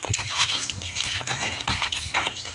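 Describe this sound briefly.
Mother cat licking and mouthing her newborn kittens: irregular wet clicks and smacks.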